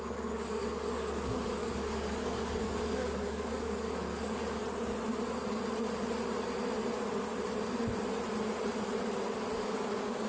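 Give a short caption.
Honeybees from a freshly smoked colony buzzing on a comb frame held up from an open hive: a steady, even hum.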